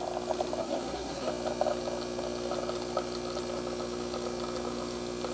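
Gourmia automatic espresso machine's pump humming steadily while it pulls a double shot, with a light irregular patter of espresso streaming into a glass.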